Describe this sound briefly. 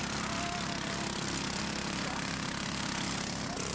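Mini trike's small gas engine running steadily.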